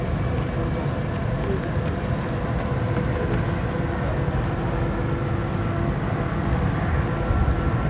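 Steady low rumble of outdoor city ambience on a riverside walkway, even in level throughout.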